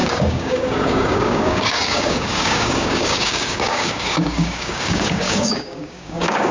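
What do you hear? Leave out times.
Rustling, rubbing and knocks on wood as a long-handled landing net is worked up against a wooden wall ledge to catch a sparrowhawk.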